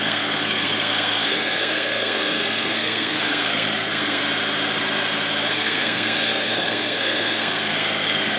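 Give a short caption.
Metal lathe running with a steady high whine while a carbide tool cuts the threaded tenon of a rifle barrel.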